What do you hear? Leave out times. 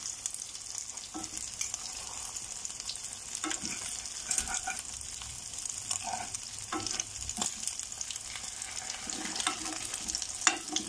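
Kefir and cottage-cheese fritters sizzling steadily in hot vegetable oil in a frying pan, with scattered light taps and clicks of a fork against the pan as they are turned over.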